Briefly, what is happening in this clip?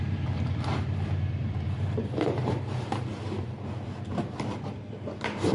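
White paperboard cake box being folded shut by hand: scattered rustles and clicks of the flaps being creased and tucked in.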